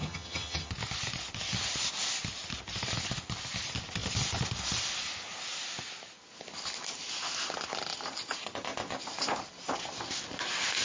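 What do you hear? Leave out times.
Paper rustling and rubbing as a book's pages are handled and turned.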